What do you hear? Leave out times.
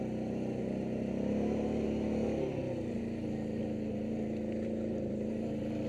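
ATV engine running as the quad is ridden.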